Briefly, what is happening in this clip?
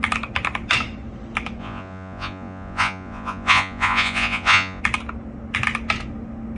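Typing on a custom-built KBD75 V3.1 75% mechanical keyboard.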